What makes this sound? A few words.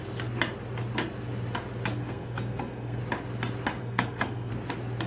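spatula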